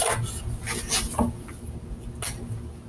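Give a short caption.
Handling of a small dry-erase whiteboard and marker: a few soft rustles.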